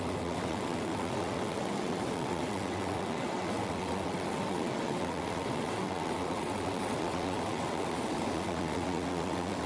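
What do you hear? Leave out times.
Cessna 208 Caravan's single Pratt & Whitney PT6A turboprop engine and propeller, heard from inside the cabin as a steady, loud drone with a low hum under it, during the takeoff roll and climb-out.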